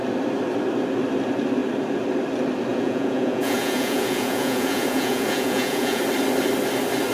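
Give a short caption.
Airbrush spraying paint in bursts of hiss.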